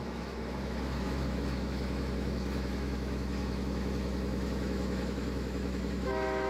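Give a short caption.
Cummins N14 diesel in a dump truck running loudly under way, heard from the cab.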